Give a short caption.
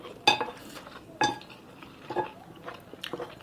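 Eating utensils and a serving ladle clinking and scraping against plates and a frying pan.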